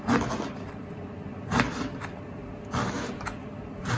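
Kitchen knife cutting a halved eggplant into wedges, each stroke going through the flesh and knocking on a plastic cutting board: four separate cuts, roughly one every second and a half.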